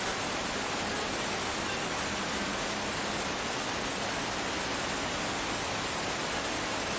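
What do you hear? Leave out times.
Steady, unbroken rush of water, like a waterfall, with no pauses or changes.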